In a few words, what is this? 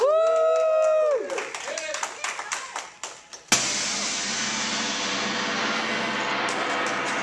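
gong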